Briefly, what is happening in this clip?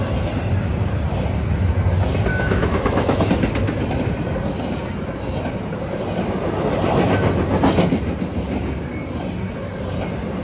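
Freight train rolling past.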